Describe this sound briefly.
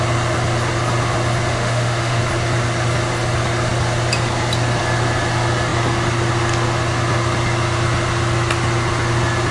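A steady machine hum and hiss with a low drone and a steady higher tone, unchanging throughout.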